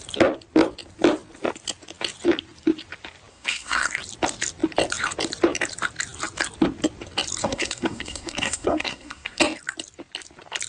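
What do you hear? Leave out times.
Close-up biting and chewing of baked clay pot pieces: rapid, sharp, dry crunches that come in clusters, with short pauses between mouthfuls.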